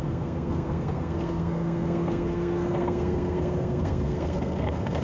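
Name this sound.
car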